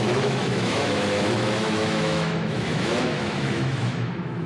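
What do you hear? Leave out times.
Several compact demolition derby cars' engines running and revving together, overlapping in pitch as the drivers work the throttle. The sound is loud and continuous.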